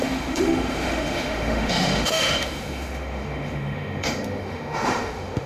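Handling noise as a carbon road bike in a work stand is moved and turned: rustling and scraping, one sharp knock about two seconds in, and a couple of brief clicks later on.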